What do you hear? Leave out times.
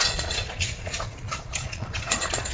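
An animal crunching and chewing dry dog-food kibble.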